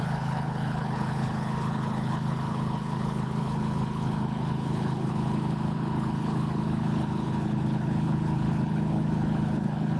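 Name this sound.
lawn mower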